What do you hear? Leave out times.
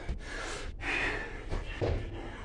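A man gasping and breathing hard from the exertion of repeated Navy SEAL burpees.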